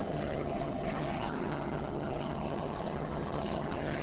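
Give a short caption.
Handheld hot-air blower, such as a heat gun, running steadily over the freshly poured acrylic paint, with a rushing airflow that wavers as it is moved about.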